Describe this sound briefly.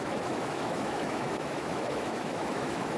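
Mountain stream running fast over rocks, a steady rushing and splashing of water through small cascades.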